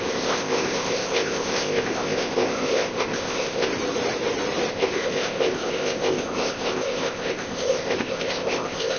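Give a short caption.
Gantan GT14 SPA multihead weigher running with a Packit GT5S bagging machine at 100 packs a minute: a dense, steady rattle of puffed snack pieces tumbling over the steel feed pans and through the weigh hoppers, over a continuous machine hum.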